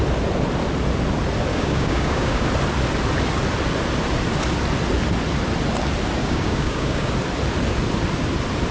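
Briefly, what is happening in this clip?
Mountain stream flowing, a steady rush of water over rocks, with a few brief sharp sounds.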